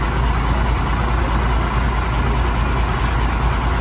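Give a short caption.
Fire truck engine idling with a steady low running sound.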